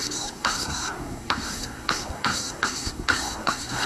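A run of about eight light, sharp taps or clicks, unevenly spaced at roughly two to three a second.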